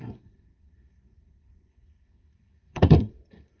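A single short, loud thump on a plastic cutting board about three seconds in, after a near-quiet pause: fish or knife being handled on the board.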